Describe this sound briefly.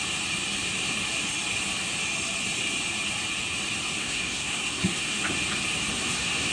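Large sawmill band saw running steadily while planks are fed through the blade: a continuous loud, high whine with machine noise underneath. A few faint knocks of wood being handled come now and then.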